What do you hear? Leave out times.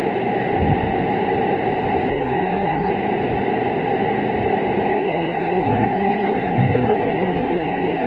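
Steady hissing background noise with a faint high whine running through it.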